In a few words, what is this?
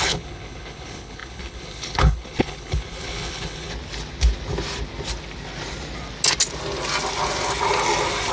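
squeegee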